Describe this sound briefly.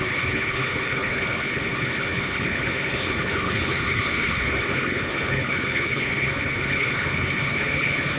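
Vintage snowmobile's two-stroke engine running steadily at cruising speed under a continuous rush of wind and road noise.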